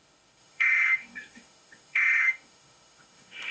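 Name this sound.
EAS tones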